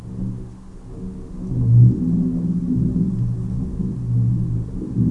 slagbaum made from long metallic pipe. small microphones places inside. mild wind.
Utenos apskritis, Lietuva